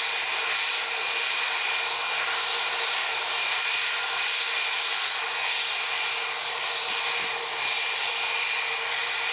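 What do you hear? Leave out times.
Jet airliner engines running loud.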